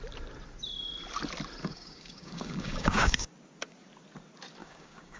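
Water sloshing and splashing at the boat's side as a fish is handled at the surface, building up and then cutting off abruptly to quieter lapping water with a few light clicks.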